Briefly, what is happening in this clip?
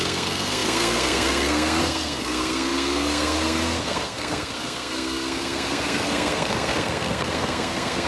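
Motorcycle engine running under way.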